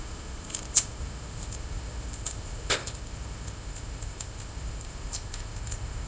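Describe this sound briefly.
Steel tweezers and a watchmaker's screwdriver clicking against the brass case of a carriage clock as small parts and screws are fitted: scattered sharp clicks at irregular intervals over a low steady rumble.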